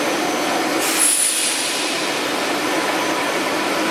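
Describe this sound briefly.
Welded steel tube roll-forming mill line running: a steady, loud industrial din of rollers and moving steel strip, with a few steady hum tones.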